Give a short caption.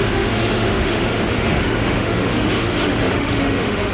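Inside a moving New York City subway car: steady rumble and wheel-on-rail noise of the train under way.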